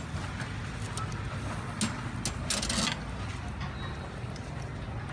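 Metal tongs clicking against the steel rods of a charcoal grill grate a few times while pork slices are turned, with a short scrape about two seconds in, over a steady low rumble.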